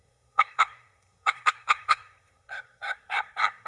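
Hen turkey cutting on a mouth call: short, sharp notes in quick clusters, two and then four, followed near the end by a steady run of notes.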